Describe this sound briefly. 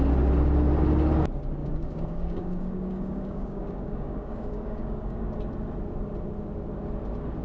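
Engine of the recording vehicle heard from inside the cab.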